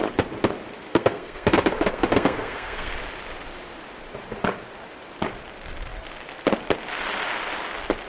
Summer Fireworks on the Beach
Friday night firework display in Bournemouth, UK. August 13th 2021. Field Recording of the whole display on the pier. From about a kilometre distance. Waves on the beach, crowds. Some wind noise. Applause at the end. Zoom H4n Pro woth Rode Videomic.
Field-Recording, beach, Crowd, Fireworks, summer, Bournemouth, evening, West-Cliff